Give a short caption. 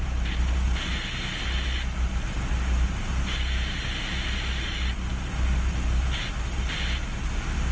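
Cessna 150E in flight, heard from a camera strapped to its main landing gear: the engine and propeller drone under heavy wind rush on the microphone.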